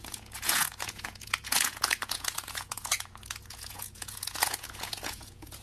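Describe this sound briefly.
Foil Pokémon booster pack wrapper being torn open and crinkled in the hands.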